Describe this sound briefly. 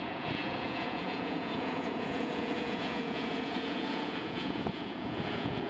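Boeing 777 airliner on short final approach passing low and close.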